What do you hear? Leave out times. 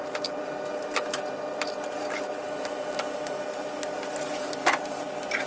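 Nylon zip ties being pulled tight around cables and a plastic cable chain: scattered small ratcheting clicks and plastic rustles.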